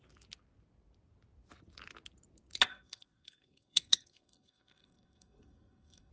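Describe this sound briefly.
Plastic piping bag crinkling and crackling as fingers squeeze and pull at it.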